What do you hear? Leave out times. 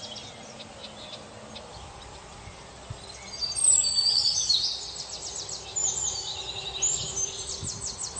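Small birds chirping and trilling in quick repeated phrases.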